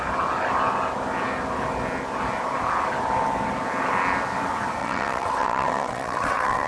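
Hummers on kites flying in strong wind, droning together: several steady overlapping tones that waver and swell, over a low wind rumble.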